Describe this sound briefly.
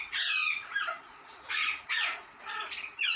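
Aviary parakeets squawking and chirping: many short, harsh calls overlapping with only brief gaps.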